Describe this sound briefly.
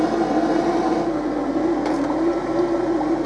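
Red-hot gear hob quenched in a pot of oil for hardening.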